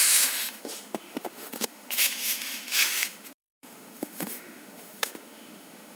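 Rustling and scraping handling noise from the phone being moved and repositioned over a sheet of paper, with scattered sharp clicks. The sound cuts out completely for a moment about three and a half seconds in, then stays quieter with only a few clicks.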